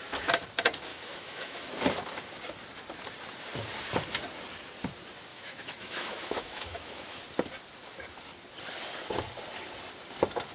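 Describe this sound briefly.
Irregular, faint knocks and scrapes of people climbing an old wooden mine ladder: boots and hands striking and sliding on the timber rungs, about a dozen sharper knocks spread through.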